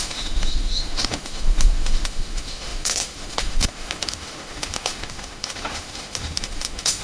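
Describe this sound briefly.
Irregular sharp clicks and crackles.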